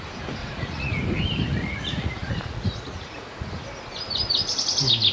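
Songbird singing: a few warbling chirps, then a loud, rapid trill falling in pitch over about two seconds near the end. A low rumble runs beneath the first half.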